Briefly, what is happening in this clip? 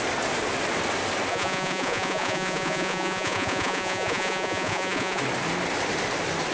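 Steady rain on a corrugated metal roof, heard from underneath as a dense, even hiss.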